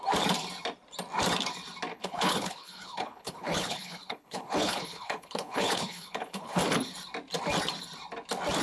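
Craftsman 6.75 HP Tecumseh lawnmower engine being pull-started again and again, about one pull a second, turning over with each yank of the recoil cord but not catching. The mower has its blade removed and does not start.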